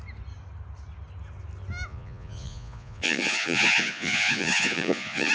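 A few short calls from long-billed corellas over a low rumble. A little over two and a half seconds in, a sudden cut brings in a large flock of white cockatoos screeching, many calls overlapping, much louder.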